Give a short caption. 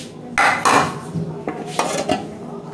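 Kitchen utensils and cookware clattering.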